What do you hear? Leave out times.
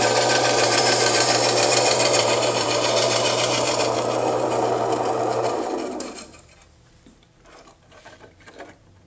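Diamond Elite glass bandsaw running with a steady motor hum while its thin diamond blade grinds through a sheet of art glass.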